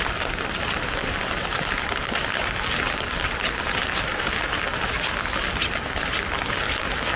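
Rain falling on an umbrella: a steady hiss of rain with many small drops ticking on the canopy.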